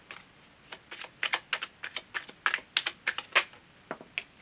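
A deck of tarot cards being shuffled overhand: an irregular run of quick, light card clicks and slaps.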